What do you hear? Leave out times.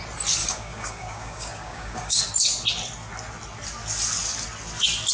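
Baby macaque giving repeated high-pitched squeals and short screams in irregular bursts.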